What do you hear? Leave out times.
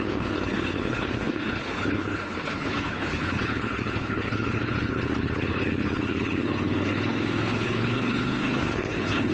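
Triumph Scrambler 1200 XC's 1200 cc parallel-twin engine heard from the saddle while riding, its revs climbing, falling back and climbing again several times.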